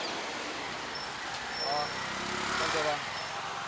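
Steady road traffic noise from a busy street, with a voice briefly heard around the middle.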